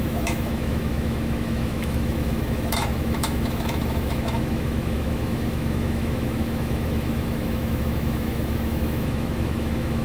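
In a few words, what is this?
machine hum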